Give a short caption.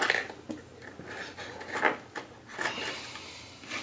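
Irregular clicks, taps and knocks of a screwdriver and laptop parts being handled and set down against an opened MacBook Pro's aluminium case, with a few sharper knocks scattered through.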